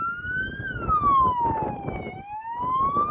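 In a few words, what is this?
siren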